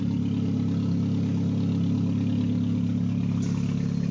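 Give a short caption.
1990 Geo Prizm's 1.6-litre four-cylinder engine idling steadily.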